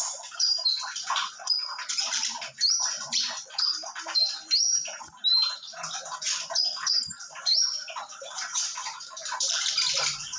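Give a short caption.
Male Van Hasselt's sunbird (kolibri ninja) singing: a fast, high twitter of chirps and ticks.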